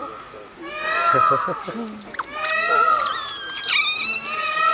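A group of Asian small-clawed otters calling with high-pitched squeals and chirps, one after another about every second. The calls overlap and rise higher in pitch a little past halfway.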